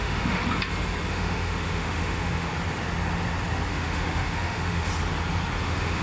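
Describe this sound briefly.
Diesel engines of dump trucks running with a steady low drone as their beds tip out dirt.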